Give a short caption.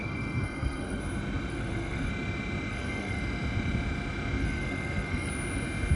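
Siemens Vectron electric locomotive's electrical equipment giving a steady whine of several high tones over a low rumble.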